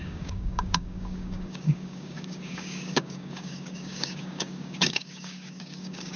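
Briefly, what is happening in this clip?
Scattered sharp clicks and snips of wire cutters and plastic electrical connectors being worked on a truck's transmission wiring harness, over a steady low hum.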